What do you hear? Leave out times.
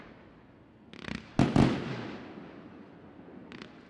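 Fireworks display: separate loud bangs of shells bursting, with hissing in between.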